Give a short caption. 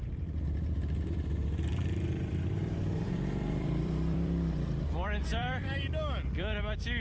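Polaris RZR Turbo side-by-side engine running at low speed, its pitch rising and falling with the throttle.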